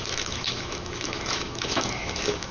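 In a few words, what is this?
slime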